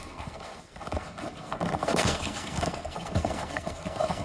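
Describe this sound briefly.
Trading-card blaster boxes being torn open and their foil-wrapped card packs pulled out and set down: crinkling of foil wrappers and tearing of cardboard, with a few sharp clicks and taps.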